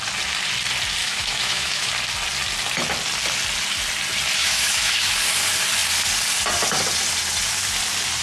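Skin-on chicken breasts sizzling in hot oil in a frying pan just after being turned: a steady frying hiss that swells briefly midway, with a few short ticks.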